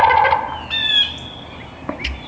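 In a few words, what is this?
turkey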